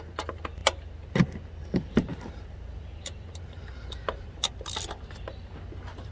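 Steel hand tools clinking and clicking irregularly: a spark plug socket on a long extension set down into the plug well and a ratchet fitted onto it.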